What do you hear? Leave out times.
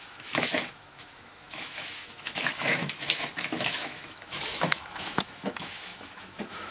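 Hands working raw chicken fillets and seasoning in a plastic bowl, making irregular rustles and short knocks.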